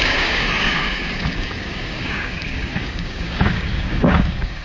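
Ocean surf breaking and washing around a camera at water level: foaming wash loudest at the start, then sloshing water with two sharp splashes about three and a half and four seconds in, and wind on the microphone.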